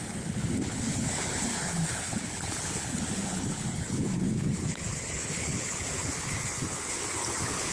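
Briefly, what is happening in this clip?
Small sea waves washing onto a stony shore, with wind gusting against the microphone.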